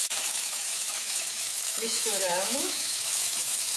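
Rice and lentils sizzling in olive oil in a pot over medium heat while a spatula stirs them: a steady hiss.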